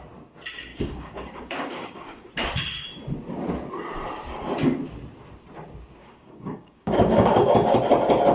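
Knocks and clatter of carpet-fitting tools being picked up and handled on a carpeted floor, with footsteps. About six and a half seconds in, a loud steady mechanical noise starts abruptly and keeps going.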